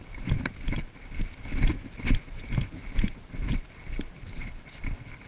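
Footsteps on dry grass: a series of dull thumps, about one or two a second, dying away near the end as the walker stops.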